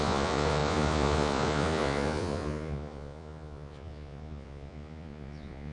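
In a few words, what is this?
car wash dryer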